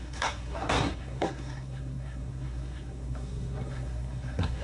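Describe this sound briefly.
Knocks and clunks of a cordless cut-off saw being handled on a workbench: lifted, tipped up and set back down.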